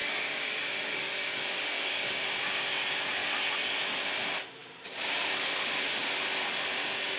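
Pressure washer jet spraying water onto a motorcycle to rinse off soap foam: a steady hiss of spray with the pump motor humming underneath. The spray cuts out briefly, for about half a second, about four and a half seconds in.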